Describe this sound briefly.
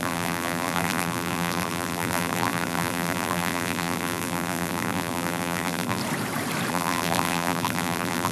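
Steady rushing noise, like a stream of running water, at an even level with no breaks.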